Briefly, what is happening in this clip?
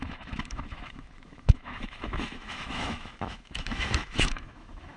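Handling noise on an action camera: rubbing and scraping against the camera and its housing, with several sharp knocks.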